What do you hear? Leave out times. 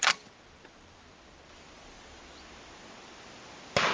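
Rifle shots from a .308 Win Merkel Helix, each ringing out with a long echoing decay, at irregular intervals.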